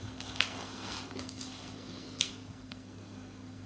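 Close-up eating sounds of people chewing crumbly kahk cookies: soft wet chewing with two sharp clicks, one about half a second in and one about two and a half seconds in, over a faint steady hum.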